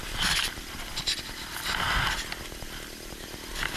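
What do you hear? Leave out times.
Nylon fabric of an Eskimo pop-up ice-fishing shelter rustling and scraping in short bursts as it is handled, over a steady low rumble of wind on the microphone.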